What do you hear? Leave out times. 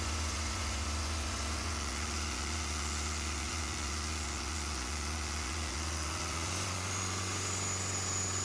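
Mahindra Xylo mDICOR diesel engine idling.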